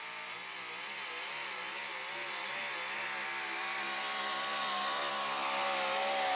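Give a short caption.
A pulling pickup truck's engine at full throttle, dragging a weight-transfer sled down the track.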